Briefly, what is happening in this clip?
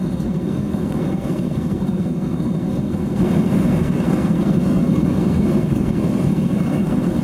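Propane burner of a gas metal-melting furnace running flat out at melting heat: a steady, loud, low rushing noise of the gas flame.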